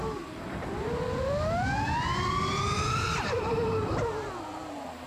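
Freestyle FPV quadcopter's brushless motors whining under throttle: the pitch climbs steadily for about three seconds as the quad punches up, drops sharply, runs low and quieter for a moment, then rises again near the end.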